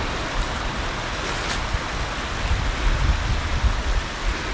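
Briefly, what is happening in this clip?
Steady rushing of flowing river water.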